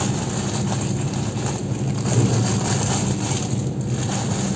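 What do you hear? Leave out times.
Thin disposable plastic gloves crinkling and rustling as hands press sushi rice onto a nori sheet on a bamboo mat and lay fillings on it, with small irregular clicks throughout. A faint steady hum lies underneath.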